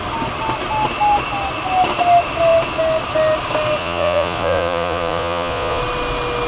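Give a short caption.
Glider's audio variometer.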